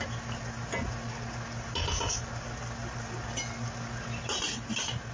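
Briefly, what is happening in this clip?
Wooden spoon stirring a thick creamy sauce in a stainless steel pot.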